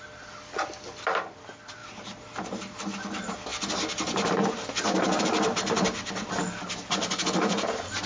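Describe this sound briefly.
A rag rubbing over the bare cast-iron bed of a Hercus 9-inch lathe, wiping it clean in preparation for paint.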